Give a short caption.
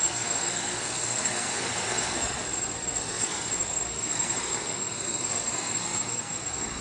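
Quadcopter's four Emax brushless motors spinning 10-inch propellers: a steady rushing noise with a thin, high, steady whine over it.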